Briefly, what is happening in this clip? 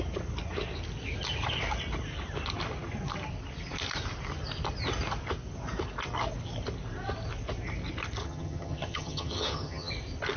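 Close-miked chewing of fried silkworms and spider eaten with rice: wet mouth sounds with many irregular sharp crunches and clicks, over a steady low rumble.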